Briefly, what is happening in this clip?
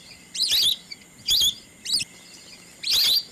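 Whistling duck calls, loud and shrill.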